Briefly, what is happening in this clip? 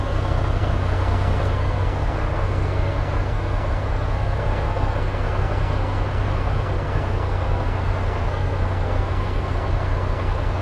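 Heavy diesel engines running steadily: a Kenworth log truck and a log loader working close by, giving a constant low hum.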